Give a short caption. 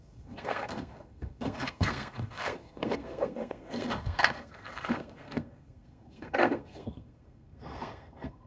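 Irregular handling noise close to the microphone: short clicks, rubs and brief scrapes.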